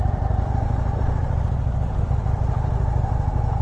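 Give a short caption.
2014 Harley-Davidson Street Glide's V-twin engine running steadily as the motorcycle is ridden slowly.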